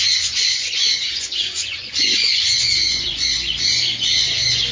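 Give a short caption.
A flock of zebra finches calling, a continuous chatter of many overlapping short high calls.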